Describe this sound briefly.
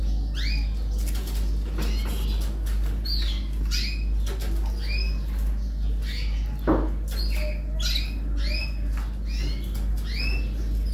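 Canary nestlings begging to be fed: a dense, continuous stream of short, high, rapid cheeps over a steady low hum.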